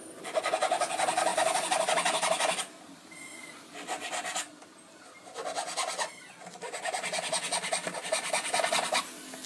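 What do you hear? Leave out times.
A flat metal hand file rasping a small round wooden stick, in bursts of quick back-and-forth strokes with short pauses between them.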